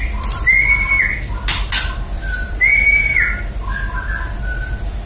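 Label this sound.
white-rumped shama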